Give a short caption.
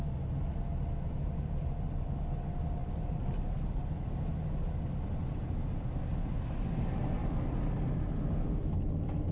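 Diesel engine and road noise heard inside a Peterbilt heavy tow truck's cab while it cruises steadily on the highway, a constant low hum.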